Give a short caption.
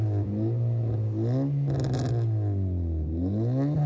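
Honda City's four-cylinder engine revved again and again through a free-flow muffler, the exhaust note rising and falling in quick blips.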